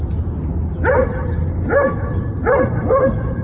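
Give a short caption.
A dog barking four short times, the last two close together.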